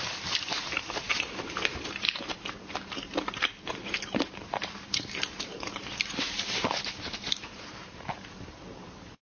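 Close-miked chewing of crisp prawns in chilli sauce: many sharp crunches and wet mouth clicks, several a second, cutting off suddenly near the end.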